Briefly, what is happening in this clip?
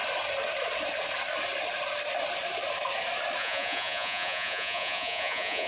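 Gulab jamun dough balls deep-frying in hot oil in an iron kadai: a steady sizzle with a few faint crackles.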